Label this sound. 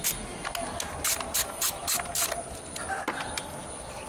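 ratchet wrench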